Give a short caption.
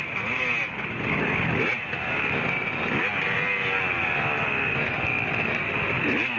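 Several off-road motorcycle engines revving hard, their pitch rising and falling again and again under heavy throttle as the bikes are forced up a steep, muddy hill climb.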